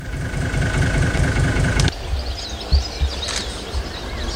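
A low rumble with a steady high hum that cuts off suddenly about one and a half seconds in, then an uneven low rumble outdoors with birds chirping faintly.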